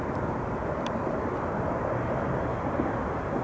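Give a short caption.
Steady, distant rumble of a jet aircraft engine heard across the valley, with a few faint ticks.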